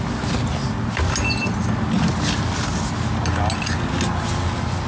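A couple of sharp metallic clinks about a second in, one with a brief ringing note, then a few softer ticks: hand tools clinking while a motorcycle's flat rear tyre is being changed.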